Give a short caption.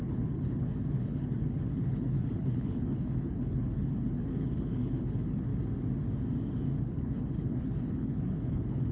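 Steady low drone of an Airbus A330-300's Rolls-Royce Trent 700 engines and rushing air, heard inside the passenger cabin as the airliner climbs after takeoff.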